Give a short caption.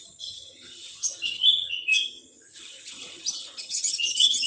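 Young male olive-backed sunbird singing: three bursts of rapid, high twittering, each with a few slightly lower slurred notes.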